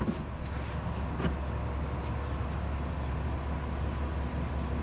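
Concrete mixer truck's engine running steadily with a low rumble, with two light knocks near the start and about one and a half seconds in.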